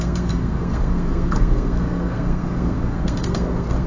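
Computer keyboard keys clicking in short runs: a quick burst of keystrokes near the start, a single one in the middle and another burst near the end, over a low steady hum.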